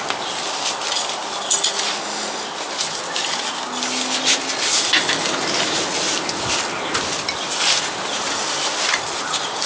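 Metal hand trowel digging into soil: gritty scrapes and scoops with a few sharp clinks, about four, spread through the stretch.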